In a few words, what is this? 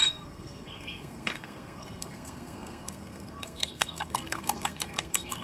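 chopsticks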